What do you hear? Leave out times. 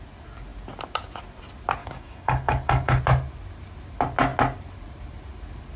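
Handling noise from an Apple EarPod earbud being moved about and held up close to the microphone: scattered light knocks and taps.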